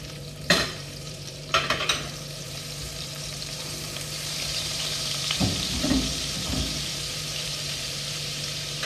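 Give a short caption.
Butter melting and sizzling in hot coconut oil in a frying pan.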